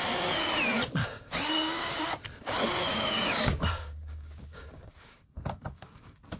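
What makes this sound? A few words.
drill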